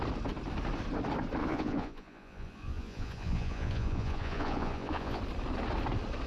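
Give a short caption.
Mountain bike riding fast down a dirt flow trail: wind on the microphone, tyres rolling over the ground and the bike rattling over bumps.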